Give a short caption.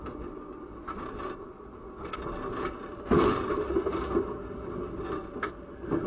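Tram running along its rails with a steady hum.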